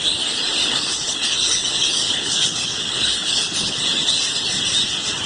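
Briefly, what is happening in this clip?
Many budgerigars chattering together in continuous, high-pitched chirping.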